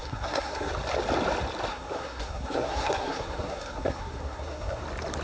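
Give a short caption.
A person jumping into a lake.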